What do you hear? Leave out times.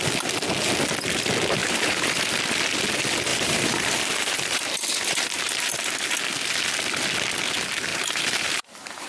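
Rain pattering on a basha tarp and canvas tent, heard from inside.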